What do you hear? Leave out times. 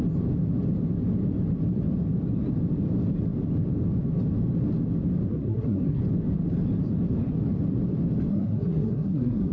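Steady, loud cabin noise of an Airbus A330-300 climbing out: its Rolls-Royce Trent 700 engines and the airflow heard as a deep, even rumble from inside the cabin, with a faint steady whine above it.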